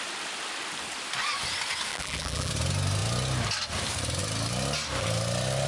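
Engine of a 1988 Toyota Pickup 4x4 revving in repeated short bursts, each rising in pitch, as the truck crawls over rocks in a creek bed. A steady hiss runs underneath.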